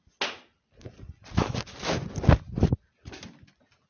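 A sharp knock about half a second in, then about a second and a half of quick knocks and rustling handling noise, and a few fainter knocks near the end, in a small room.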